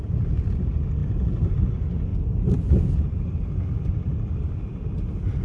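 Steady low road rumble inside the cabin of a BMW car driving along a country asphalt road, the engine and tyres running evenly. One short knock about two and a half seconds in.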